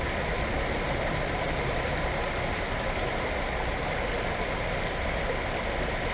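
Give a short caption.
Shallow, rocky stream running steadily over stones: an even rushing of water with no distinct splashes.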